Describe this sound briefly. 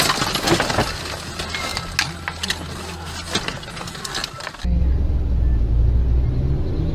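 A car running off the road into bushes and trees: a loud crunching crash as it ploughs through the brush.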